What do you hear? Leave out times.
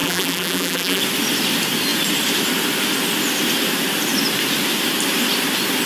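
Steady outdoor ambience: a constant rushing noise with scattered faint bird chirps.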